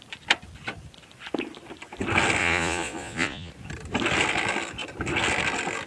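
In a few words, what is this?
motorcycle engine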